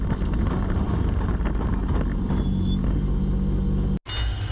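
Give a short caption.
Legend car's Yamaha four-cylinder motorcycle engine running at low revs, a steady low rumble heard from inside the cabin as the car creeps along at walking-to-jogging pace and comes to a stop.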